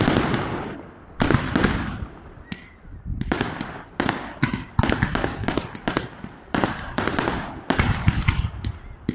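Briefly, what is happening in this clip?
Aerial fireworks display: shells bursting in rapid volleys of sharp bangs and crackle.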